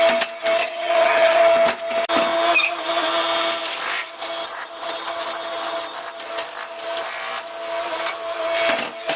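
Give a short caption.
Hydraulic breaker on a Yanmar mini excavator hammering through a single-layer brick wall, with irregular clattering knocks of breaking and falling brick over the machine's steady hum of several tones.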